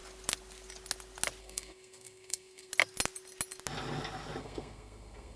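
Light, irregular metallic clicks and clinks of small bronze screws being handled and fitted into a copper boiler dome, about a dozen over four seconds, over a faint steady hum. At about four seconds the clicks stop and a soft steady hiss takes over.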